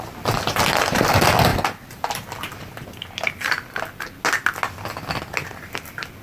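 A bag crinkling for about a second and a half, then scattered light clicks and taps of hollow plastic Easter eggs being handled.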